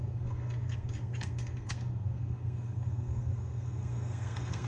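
Bachmann 2-8-0 model steam locomotive running on track: a steady low motor hum, with a cluster of light clicks from about half a second to two seconds in. It runs smoothly.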